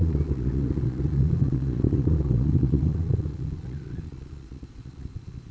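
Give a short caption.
Low rumble of the Atlas V rocket's first-stage RD-180 engine in powered flight, heard on the onboard camera feed.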